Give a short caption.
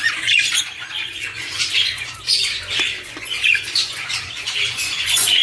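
Budgerigars chattering: a continuous stream of rapid, high-pitched squawks and chirps that rise and fall in loudness without pause.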